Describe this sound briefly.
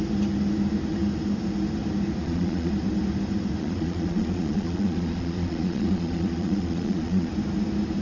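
Boeing 777-300ER's GE90-115B turbofan engines at taxi power, heard inside the cabin behind the wing: a steady drone with a low rumble and a constant low hum.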